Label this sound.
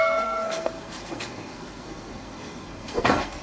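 metal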